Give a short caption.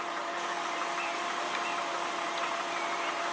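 Railway level crossing audible warning sounding steadily with the barriers down, a constant tone with overtones that does not rise or fall, while a train is on the approach. Faint bird chirps sound in the background.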